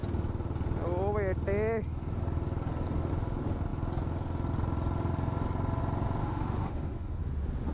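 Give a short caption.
Royal Enfield Bullet Standard 350's single-cylinder engine running steadily while the motorcycle is ridden along a street.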